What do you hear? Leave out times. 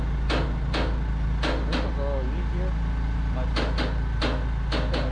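Telehandler engine running steadily as it lifts a large framed wall.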